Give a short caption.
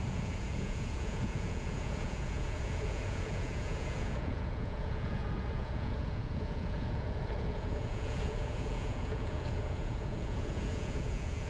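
Steady wind rush on the microphone and road noise from riding a bicycle through city traffic.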